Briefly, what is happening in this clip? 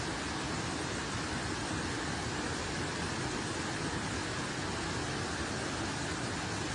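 Muddy flash-flood water rushing down a waterfall in spate. It is a loud, steady, unbroken noise of fast, churning water.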